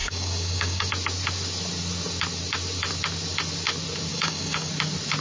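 Santoku knife chopping a red hot chili pepper on a wooden cutting board: sharp knocks of the blade on the board. A quick run of about five knocks starts about half a second in, then a steadier run follows at about three a second.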